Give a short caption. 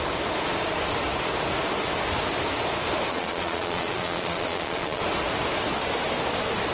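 Water rushing steadily, an even hiss with no breaks or separate splashes.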